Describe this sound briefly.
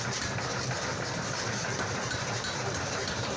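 Forging power hammer running with a steady mechanical hum, with sharp metallic clanks of hot metal and tongs on the die.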